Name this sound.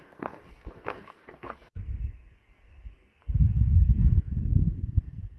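footsteps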